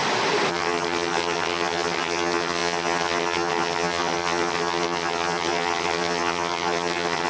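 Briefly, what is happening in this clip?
A small creek rushing steadily over rocks and shallow riffles.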